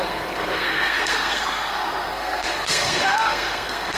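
Sharp slaps of boxing gloves landing during an exchange of punches: a few scattered hits, the loudest nearly three seconds in, over background voices. A voice calls out just after the loudest hit.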